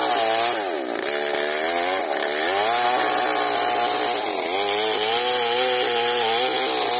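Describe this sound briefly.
Two-stroke petrol chainsaw at full throttle ripping a log lengthwise, cutting along the grain. The engine note sags as the chain bogs in the cut and climbs back several times.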